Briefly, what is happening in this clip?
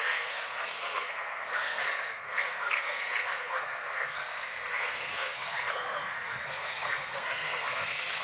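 A dense chorus of many frogs croaking at once, steady and unbroken, with countless short overlapping calls.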